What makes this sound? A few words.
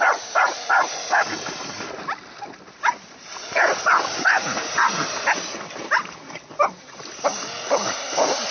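dog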